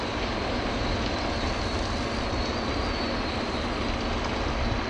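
Tracked hydraulic excavator working at a quarry face: a steady machine noise that runs without a break.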